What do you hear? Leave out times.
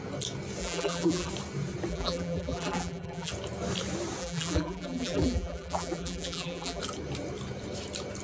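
Close-miked wet squishing and smacking as rice is mixed with curry by hand on a steel plate and eaten, with many short wet clicks scattered throughout.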